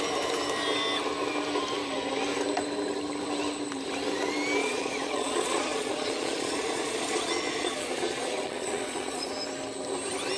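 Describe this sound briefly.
Hidromek H4 500 RC hydraulic excavator working: its electric pump whines steadily, and higher whining tones switch on and off as the boom, arm and bucket move.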